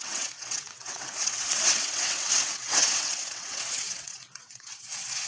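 Plastic bags and packaging rustling and crinkling unevenly as wrapped kitchen utensils are handled.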